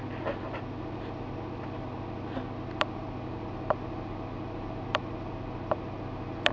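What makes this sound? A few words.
hum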